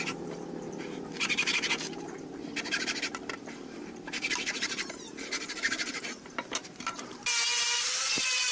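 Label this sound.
angle grinder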